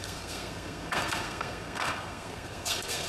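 A few sharp metallic clicks and knocks as a stock Toyota 86 open differential, removed with its ring gear still bolted on, is handled and turned over a metal parts tray, and a steel ring is set down on the tray. The knocks come singly at first, then as a quick cluster near the end.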